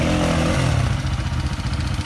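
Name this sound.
dirt bike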